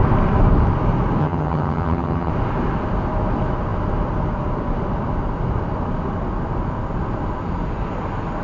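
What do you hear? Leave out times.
Steady road and engine noise of a car driving, heard from inside the cabin.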